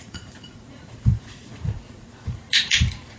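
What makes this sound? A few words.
clicker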